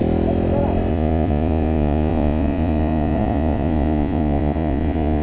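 Honda CRF230F's air-cooled single-cylinder four-stroke engine running steadily at cruising speed on a paved road, heard from on board the bike, its pitch holding nearly level.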